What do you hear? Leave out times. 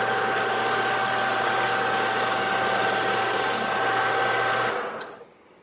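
Chinese mill-lathe combination machine running with its chuck spinning, a steady machine sound with a whine.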